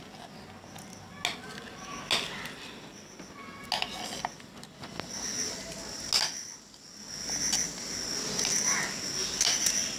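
Metal spoon scraping cake batter out of a bowl into a non-stick pan, with several sharp clinks of spoon on bowl and a softer steady scraping in the second half.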